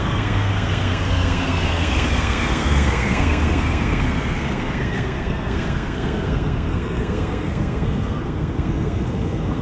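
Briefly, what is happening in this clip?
City road traffic running past on a wet street: a steady wash of engine and tyre noise with a low rumble.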